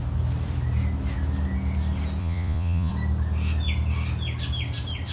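Small bird chirping: scattered high chirps, then a quick run of short chirps, about four a second, near the end. Underneath is a steady low hum.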